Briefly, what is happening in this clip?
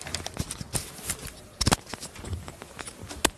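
Microphone handling noise: scattered knocks and rustles as the speaker's microphone is handled and changed over, over a low room rumble.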